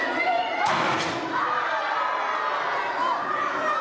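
A single thump just under a second in, among a crowd of children shouting and cheering with rising and falling voices.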